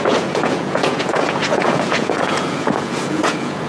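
Footsteps of two people walking on stone steps and paving: quick, irregular, sharp steps that thin out and stop about three seconds in.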